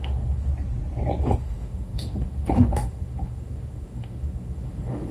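A person drinking from a mug: faint sips and swallows, a few soft mouth sounds.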